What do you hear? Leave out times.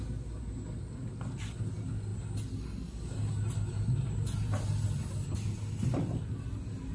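XY GU 27B double-head napkin bag packing machine running.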